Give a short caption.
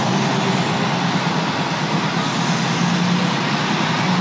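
Diesel engine of a Spartan Gladiator fire engine running steadily as the truck pulls away and drives off.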